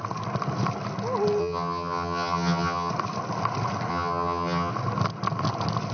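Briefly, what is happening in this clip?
Mountain bike bouncing down a rough, slippery jungle trail: continuous rattle and knocking of the bike and its handlebar-mounted camera.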